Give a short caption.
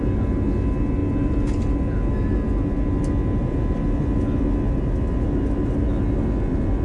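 Jet engines of an Airbus A320 heard inside the cabin.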